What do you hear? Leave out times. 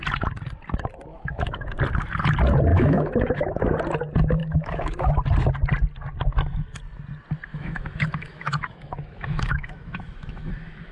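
River water sloshing, gurgling and splashing right at the microphone of an action camera held at the water's surface.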